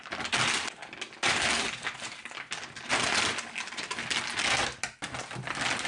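Plastic pouch crinkling and rustling in a series of irregular bursts as hands pull it open and take out a frozen raw marrowbone, with a thud right at the start; the sound cuts off abruptly shortly before the end.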